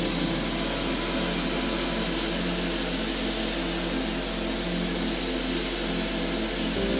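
Steady hum of a parked business jet running on the apron, its tone shifting slightly about six and a half seconds in.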